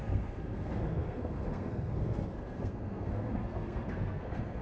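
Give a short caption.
A train rolling past: a steady low rumble of steel wheels on rail, with scattered faint clicks and brief light squeals.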